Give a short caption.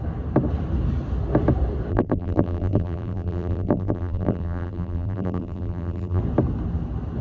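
Running noise of a JR East E233-series electric train heard from the driver's cab: a steady low rumble with irregular sharp clicks and knocks.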